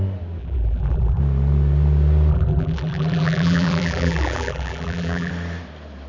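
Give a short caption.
Land Rover Series 1 engine pulling up the road towards the listener.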